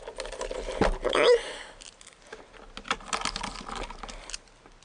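Small Phillips screwdriver driving screws into a laptop's metal internal cover plate: light clicks and scraping of the bit in the screw heads, with a sharper knock about a second in.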